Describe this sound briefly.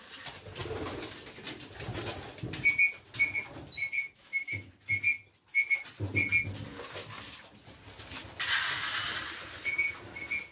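Homing pigeons cooing in their loft.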